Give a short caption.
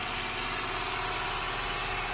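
Truck engine and road noise heard from inside the cab while driving.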